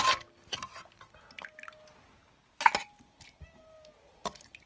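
Steel plate and utensils knocking and clinking in a few sharp, separate taps, with wet dripping of curry gravy.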